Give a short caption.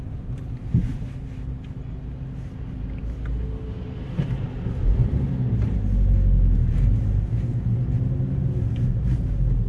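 Car cabin noise while driving in town traffic.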